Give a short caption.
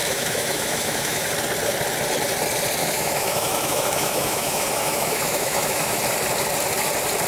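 A stream of water pouring steadily and splashing onto a sulcata tortoise's shell.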